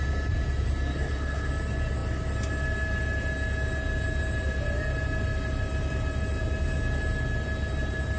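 Turbine helicopter running steadily, heard from inside the cabin: a deep, constant rotor drone under an even, high-pitched turbine whine.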